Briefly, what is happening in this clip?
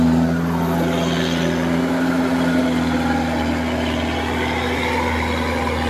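Kubota DC-105X rice combine harvester running at working speed while cutting and threshing rice, a loud, steady engine drone with a constant low hum.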